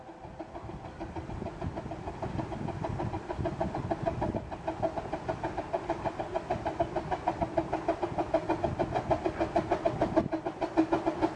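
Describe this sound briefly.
Small steam locomotive on a 15-inch-gauge line gives a short whistle blast.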